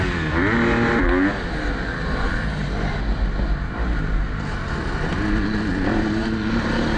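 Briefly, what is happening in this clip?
Motocross bike engine revving hard and rising and falling in pitch again and again as it accelerates and shifts around the track.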